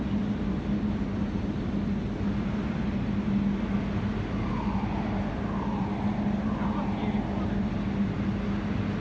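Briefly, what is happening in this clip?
Electric arc furnace running on UHP 400 mm graphite electrodes: a loud, steady roar of the arcs with a strong low hum.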